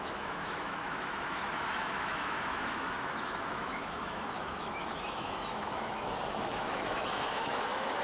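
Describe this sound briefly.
Freight locomotive's multi-chime air horn blowing a long blast, a short one and another long one, the pattern of a grade-crossing horn signal.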